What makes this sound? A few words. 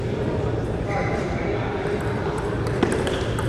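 room tone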